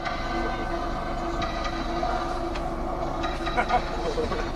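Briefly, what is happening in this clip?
Tour bus interior.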